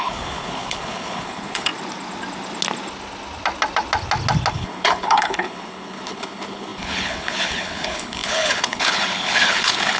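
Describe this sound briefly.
Machete chopping and splitting green bamboo on a wooden block: a steady run of sharp chops, with two longer cracking splits of the bamboo.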